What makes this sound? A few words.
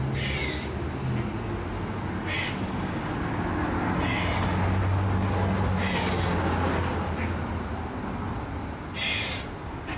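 squirrel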